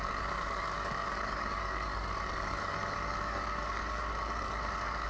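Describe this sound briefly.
Blackhawk paramotor's two-stroke engine and propeller running steadily in flight.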